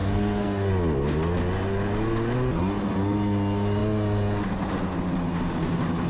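Simson S51 moped's 50 cc two-stroke single-cylinder engine running at low revs while riding, its pitch dropping and picking back up several times as the throttle is eased off and on, with the deepest dip about a second in, then holding steady and rising again near the end.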